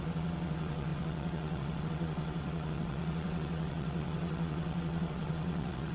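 Steady hum of a running workshop machine: a strong low tone over an even hiss, unchanging throughout.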